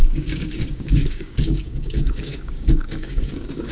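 Camera handling noise: irregular rustling and scraping with dull low thumps as the camera brushes and knocks against house siding.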